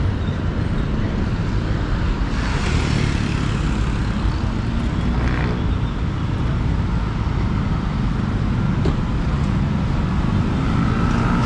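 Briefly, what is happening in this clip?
Road traffic noise from motor vehicles.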